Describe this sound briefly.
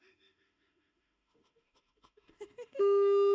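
Telephone busy tone after the other party hangs up on the call.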